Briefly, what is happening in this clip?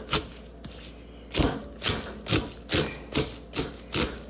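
Knife chopping leafy greens on a cutting board: a run of sharp, irregular knocks of the blade striking the board, coming in quick clusters.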